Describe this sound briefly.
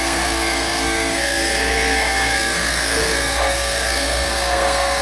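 Electric dog grooming clippers with a #7 blade running with a steady buzz as they shave a dog's coat.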